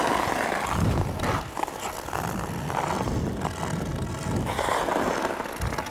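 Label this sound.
ice skates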